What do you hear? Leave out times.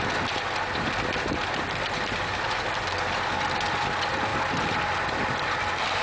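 Small vintage Renault tractor engine running steadily under load while it pulls a rear rotary tiller through the soil.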